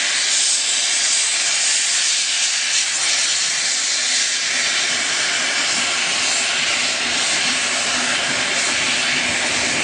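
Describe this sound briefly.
Gresley A4 Pacific steam locomotive hissing steadily as steam blows from low at its front end while it draws slowly forward.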